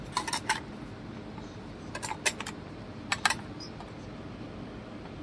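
Light clicks and taps in a few small groups as an old Eastman Kodak box camera is handled and turned over in the hands.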